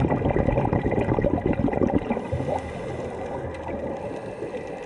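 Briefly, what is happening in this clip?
Scuba diver breathing through a regulator underwater.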